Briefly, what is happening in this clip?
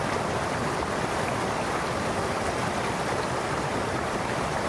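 Shallow mountain brook trickling and babbling over stones, with many small splashes and drips.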